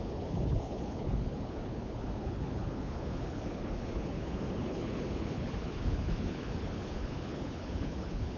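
Gusty storm wind buffeting the phone's microphone over the steady wash of heavy, rough surf. The wind rumbles up in gusts about a second in, around six seconds and again near the end.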